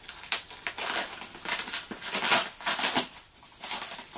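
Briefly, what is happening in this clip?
Bubble wrap, packing tape and cardboard being pulled and cut away from a large box: irregular bursts of crinkling, rustling and tearing.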